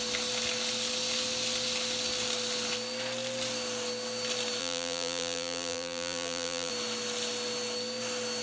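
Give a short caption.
A few knocks.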